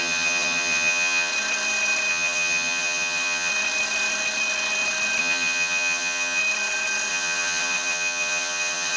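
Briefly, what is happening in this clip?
Proxxon MF 70 micro mill running at high speed.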